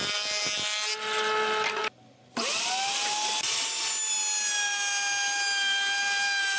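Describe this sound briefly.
A wood planer runs with a board feeding through. After a brief break a table saw rips a board.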